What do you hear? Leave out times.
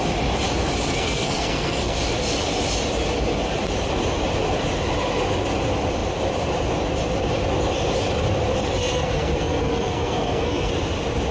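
R160B Siemens subway car running at speed, heard from inside the car.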